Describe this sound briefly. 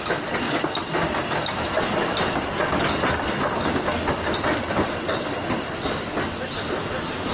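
WD Austerity 0-6-0 saddle tank steam locomotive running slowly past.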